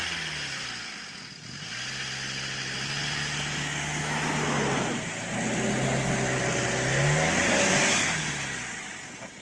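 Jeep Wrangler YJ engine revving under load as it pulls a stuck SUV on a tow strap, its tyres spinning in the snow. The revs dip about one and a half seconds in, climb and hold, then fall away near the end.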